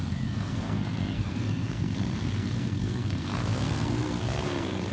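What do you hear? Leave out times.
Several small underbone motorcycle engines racing on a dirt motocross track, a steady engine drone with individual bikes revving up and down as they pass, accelerate and brake into the turns.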